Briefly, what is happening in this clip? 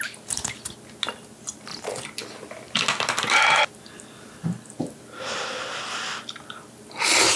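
Person eating pho close to the microphone: chewing and biting.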